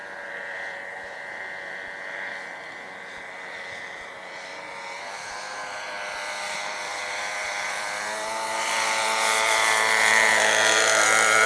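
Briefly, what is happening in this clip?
Radio-controlled model airplane's engine droning steadily, growing louder as the plane approaches.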